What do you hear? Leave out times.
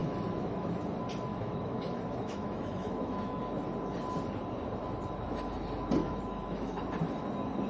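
Stationary CSR electric multiple-unit train of the Sarmiento line heard from inside the carriage: a steady hum of its running ventilation and onboard equipment with a thin, constant high whine.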